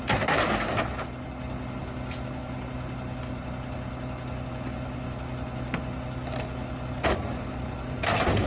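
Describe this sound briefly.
Mack LR rear-loader garbage truck idling steadily while bulk junk (lawn chairs, boxes, boards) is thrown into its rear hopper, giving a series of loud clanks and thuds over the engine.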